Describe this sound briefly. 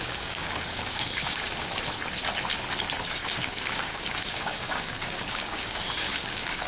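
Steady rain falling, with a dense patter of individual drops throughout.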